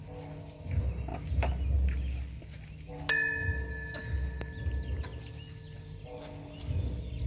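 A Buddhist ceremonial bell struck once, about three seconds in: a clear ring of several steady tones that fades away over about three seconds.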